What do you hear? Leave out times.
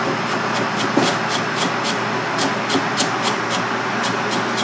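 Misono chef's knife chopping green onion on a plastic cutting board: runs of quick light taps.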